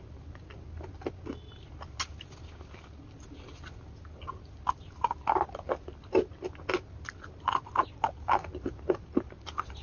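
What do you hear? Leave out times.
Close-miked biting and chewing of pieces of chalk.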